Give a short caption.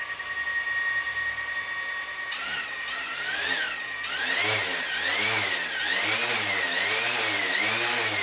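DJI Phantom 4 Pro quadcopter's four motors and propellers starting up suddenly and spinning at idle, with a steady whine.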